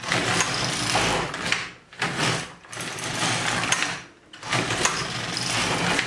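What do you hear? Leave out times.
Brother LK150 mid-gauge knitting machine carriage pushed across the needle bed to knit rows of waste yarn.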